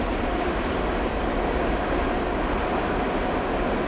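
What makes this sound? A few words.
freight train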